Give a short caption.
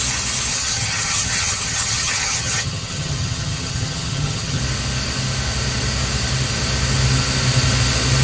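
Electric belt sander running steadily, its motor humming under the hissing grind of the abrasive belt on a wooden oak axe handle.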